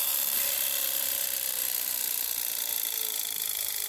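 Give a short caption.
Treadmill DC motor coasting down with its power switched off, its whine falling slowly and steadily in pitch.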